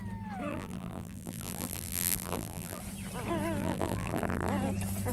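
Newborn Anatolian Shepherd × Great Pyrenees puppies squeaking and whimpering faintly while nursing: a thin squeal that drops in pitch within the first second, and a wavering, warbling cry from about halfway through. A faint steady low hum sits underneath.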